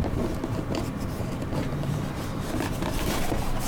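Hands handling a rigid white cardboard box and lifting its hinged lid: faint rubbing and light taps of card stock, a little louder about three and a half seconds in.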